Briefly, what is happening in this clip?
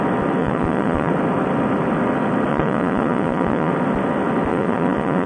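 Fresh Breeze Monster paramotor engine and propeller running at a steady cruise throttle: a constant drone mixed with the hiss of rushing air, with no change in power.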